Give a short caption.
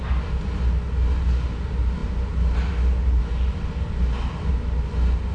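STOTEK electric pre-heater furnace running with a steady low rumble while it holds near its set temperature.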